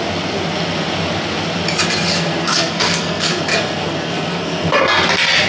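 A metal fork clinking and scraping against a stainless-steel plate as noodles are pushed off it into a frying pan. A few light clinks start about one and a half seconds in, then a louder clatter of metal comes near the end.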